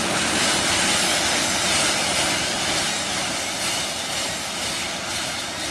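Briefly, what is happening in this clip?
Freight train of tank cars rolling past on steel wheels, a loud steady rumble and clatter of wheels on the rails.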